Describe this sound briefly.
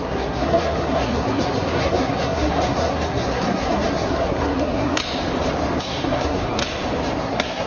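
Mechanical forging hammer pounding continuously, driving a set chisel through a red-hot iron bar to cut it into pieces.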